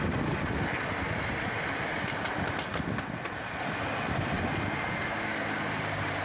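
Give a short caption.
Steel wheels of a hand-pushed rail trolley rumbling and clattering steadily along the rails as it coasts fast downhill without pushing.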